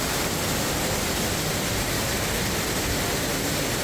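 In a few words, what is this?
waterfall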